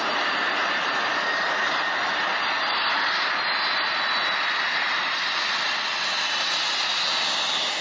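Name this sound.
jet engine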